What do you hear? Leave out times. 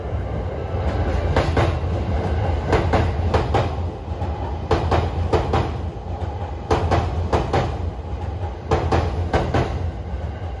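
JR East E353 series limited-express train passing through a station.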